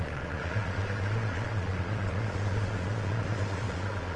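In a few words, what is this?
diesel locomotive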